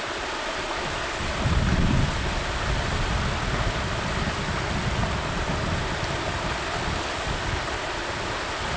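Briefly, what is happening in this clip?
Steady rush of water running through a beaver dam, with wind buffeting the microphone at times.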